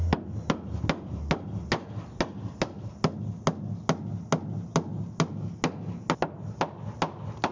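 Steel claw hammer driving a nail into a timber weatherboard, with a steady run of sharp strikes about two to three a second.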